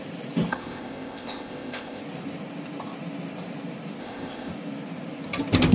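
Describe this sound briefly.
Hands gutting a large baung river catfish in a stainless steel sink: small wet clicks and knocks throughout.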